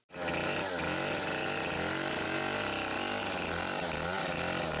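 Chainsaw running at high revs, its pitch wavering up and down as it works. It starts abruptly a moment in.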